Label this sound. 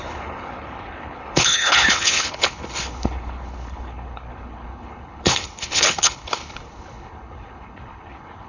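BB gun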